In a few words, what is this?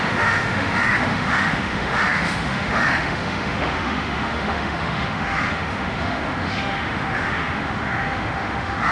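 crow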